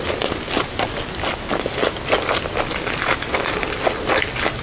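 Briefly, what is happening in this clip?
Close-miked chewing of a mouthful of meat-wrapped rice ball (niku-maki onigiri: rice rolled in pork belly), with the lips closed: a dense run of small wet mouth clicks and smacks.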